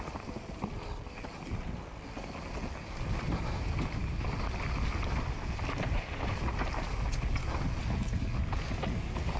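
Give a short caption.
Mountain bike riding fast down a dirt trail: a continuous rumble of tyres over dirt and roots, with the chain and frame rattling and knocking irregularly.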